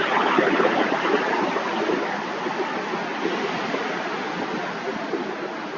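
Surf washing on a sandy beach: a steady, even noise of breaking waves with no distinct strokes.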